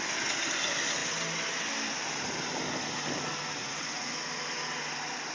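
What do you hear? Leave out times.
Distant jet roar of a four-engine Boeing 747-400 freighter banking through its turning final approach.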